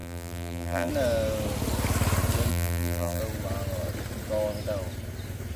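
A motorcycle engine running off-screen, its rapid low pulsing growing louder to a peak around two seconds in and then slowly fading.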